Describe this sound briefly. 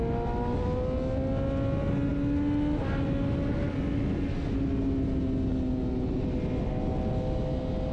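BMW S1000RR's inline-four engine at highway speed.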